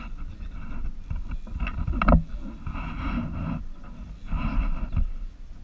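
Noises of a small aluminium fishing boat on the water: a few knocks and thuds on the hull, the loudest about two and a half seconds in, and two short rushes of noise around the middle and near the end.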